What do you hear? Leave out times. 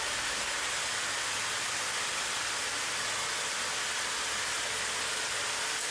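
A steady, even hiss of background noise, with a few faint short knocks.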